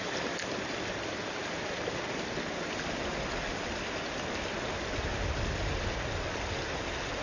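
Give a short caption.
Shallow creek water running steadily over rocks in a riffle.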